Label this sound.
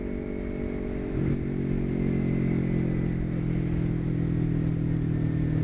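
motorcycle engine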